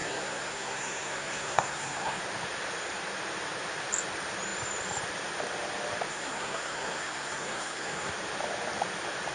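Cedar waxwings calling: a few short, thin, very high-pitched calls spread through, over a steady hiss, with a few small clicks, the sharpest about one and a half seconds in.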